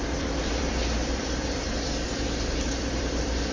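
Steady low electrical hum with a faint hiss of background noise. No distinct clicks or snips stand out.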